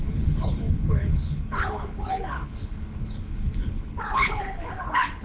桃園八德埤塘生態公園, Bade Dist. - Birds and thunder sound
walking In the park, Dog sounds, Birds sound, Traffic sound, thunder sound, Tourists